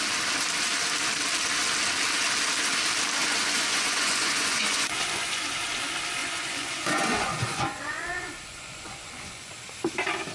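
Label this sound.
cooking pot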